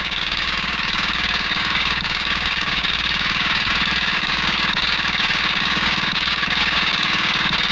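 A small engine running steadily with a fast, even pulse, slowly getting louder.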